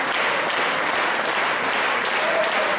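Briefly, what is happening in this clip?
Concert-hall audience applauding loudly and steadily, the clapping falling into a regular beat of unison claps.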